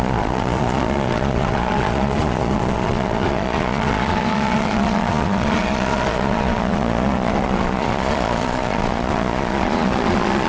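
A pack of short-track race cars running laps together: several engines droning at slightly different pitches that drift up and down, loud and steady, swelling a little about halfway through as the cars come round the turn.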